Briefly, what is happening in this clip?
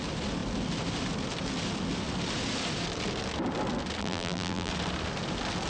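Heavy rain hitting the windshield and roof of a moving car, heard from inside the cabin, with a steady low hum from the car underneath.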